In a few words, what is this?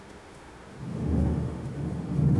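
rumble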